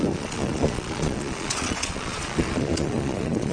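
Wind buffeting a phone's microphone as it rides along on a moving mountain bike, over an irregular rumble from the ride on pavement, with a few small clicks.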